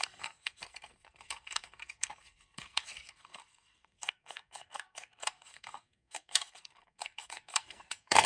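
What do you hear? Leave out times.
Plastic toy mini disc shooter clicking and rattling in quick bursts as its trigger and mechanism are worked, with pauses between.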